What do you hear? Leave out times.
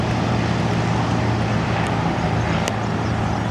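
Twin-engine jet airliner on its landing approach with gear down: a steady, low engine drone.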